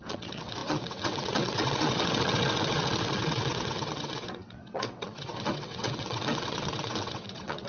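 Black straight-stitch sewing machine stitching fabric and buckram along a curved neckline. It runs steadily for about four seconds, stops briefly, then runs again in shorter spurts.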